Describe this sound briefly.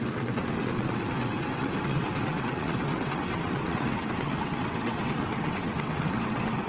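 Steam road locomotives working past in convoy, hauling a heavy load: a loud, steady mix of engine and running noise.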